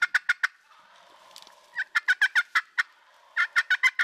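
Young wild turkey gobblers (jakes) gobbling loudly at close range: three rapid, rattling gobbles, each about a second long, about two seconds apart.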